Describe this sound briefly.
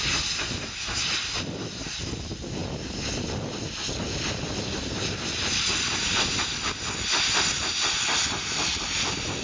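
GWR Collett 0-6-0 steam locomotive No. 3205 passing with a train of coaches, its exhaust beating rapidly over a steady hiss of steam.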